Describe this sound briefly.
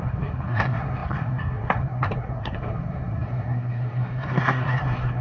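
Small gasoline engine of an old 1970s Row Buster running steadily at low throttle, short of the power it needs, with a few sharp knocks from the machine being worked.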